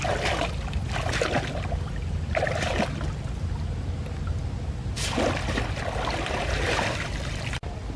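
Shallow muddy water splashing and trickling as a woven bamboo basket is scooped through it and lifted, with water running out through the weave. There are a few short splashes, then a longer one about halfway through.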